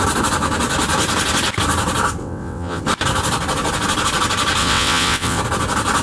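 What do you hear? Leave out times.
Stainless steel bolt head rubbed by hand on 120-grit sandpaper, making a steady gritty scratching.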